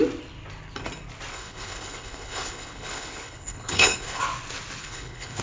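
Thin plastic bag of kerupuk crackers crinkling and rustling as crackers are pulled out of it, with a loud sharp crackle about three and a half seconds in.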